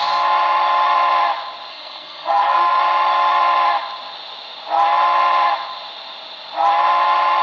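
Steam locomotive whistle sounding the grade-crossing signal, long, long, short, long, played by the BLI Paragon 2 sound decoder in an HO-scale Santa Fe 2-10-2 model, with a steady hiss between the blasts.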